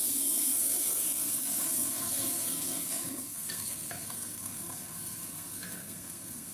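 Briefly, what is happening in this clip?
A blended vegetable mixture hits hot oil in a steel stockpot and sizzles loudly at once. The sizzle slowly dies down.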